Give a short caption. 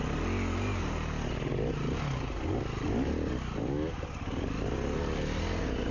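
Dirt bike engine revving up and down repeatedly as it is ridden off-road, the pitch rising and falling with the throttle.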